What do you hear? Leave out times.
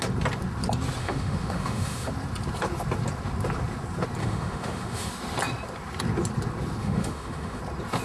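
Steady low rumble with scattered sharp knocks and clicks of people walking and handling gear on a wooden marina dock.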